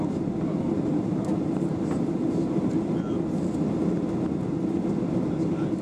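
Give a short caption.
Steady cabin noise of a Boeing 737-800 climbing out, with its CFM56 engines and the airflow heard from inside the cabin as an even, low-pitched noise.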